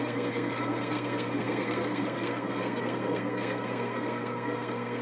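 Drill press motor running steadily with its bit feeding into a metal engine head, drilling a pilot hole: a constant hum and whine with a fine scraping of the cut.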